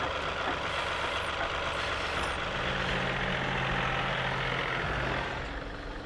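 John Deere compact tractor's diesel engine running while its front loader works a brush grapple. A steadier low tone sets in about halfway through and holds for a few seconds.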